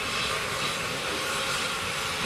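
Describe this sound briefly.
Small steam tank locomotive, SECR P class No. 178, moving slowly with steam hissing, its wheels clicking over pointwork.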